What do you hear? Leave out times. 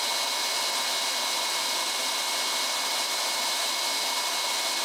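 Vacuum cleaner running steadily with an even whine, left on to suck yellow jackets into the soapy water in its tank.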